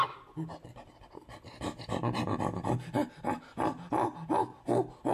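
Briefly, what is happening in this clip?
Ape-like creature calls.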